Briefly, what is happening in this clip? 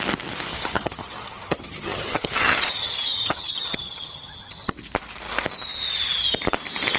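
Blue Angels aerial firework by Miracle Fireworks firing a long series of shots: sharp launch thumps and bursts with crackling and fizzing.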